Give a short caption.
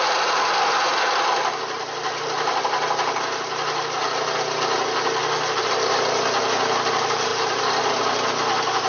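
Milling machine running a gear cutter through a gear blank held in a dividing head, cutting one of the last teeth.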